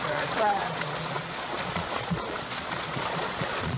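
Voices of several people talking and calling out, loudest in the first second, over a steady rush of flowing creek water.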